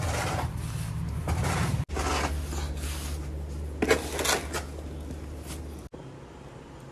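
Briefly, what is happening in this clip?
A mason's trowel and a hand scraping and spreading wet cement mortar in a series of short scrapes, over a low steady hum.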